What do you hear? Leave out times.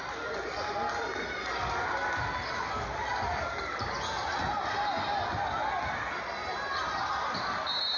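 Basketball bouncing on a hardwood gym floor during live play, with spectators' and players' voices and shouts echoing through a gymnasium.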